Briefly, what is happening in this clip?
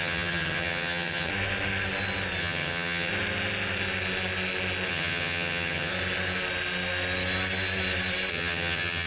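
Quanum Venture quadcopter's brushless motors and propellers whining steadily as heard from the GoPro riding on it, the pitch drifting up and down as the throttle changes.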